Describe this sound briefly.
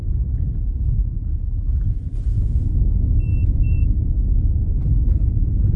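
Steady low rumble of a car driving on a gravel road, heard from inside the cabin.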